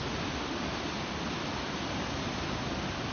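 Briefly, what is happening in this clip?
Steady rush of heavy whitewater forced through a narrow rock gorge: the Waikato River at Huka Falls.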